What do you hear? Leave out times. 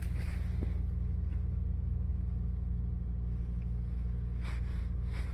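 A steady low hum, with a few faint rustles over it.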